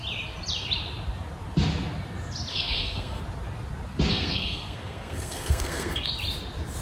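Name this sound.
bird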